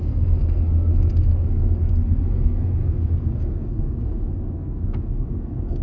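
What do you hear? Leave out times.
Steady low rumble of a Dacia car's engine and tyres heard from inside the cabin while driving on the road.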